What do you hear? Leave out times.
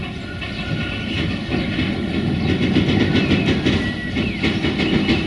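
Container freight train wagons rolling past, their wheels clicking rhythmically over rail joints.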